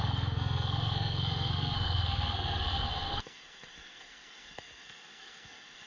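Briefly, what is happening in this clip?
A motor vehicle engine running with a strong low rumble.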